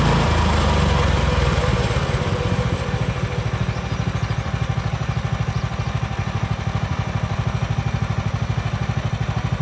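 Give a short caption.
Gasoline engine of a Woodland Mills HM126 portable bandsaw mill running hard while the band blade cuts through a cedar log.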